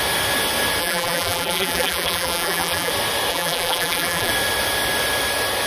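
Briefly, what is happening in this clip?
Handheld hair dryer running continuously, a steady rush of blown air with a faint high whine from its motor.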